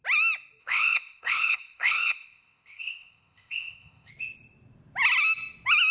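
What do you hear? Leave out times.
Alexandrine parakeet calling. A few short whistles come first.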